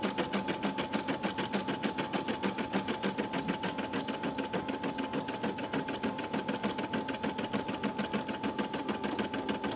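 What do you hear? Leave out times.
Brother computerized embroidery machine stitching out a word in blue thread.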